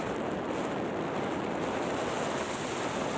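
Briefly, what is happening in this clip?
Steady rush of wind on the microphone mixed with skis hissing over packed snow on a downhill run.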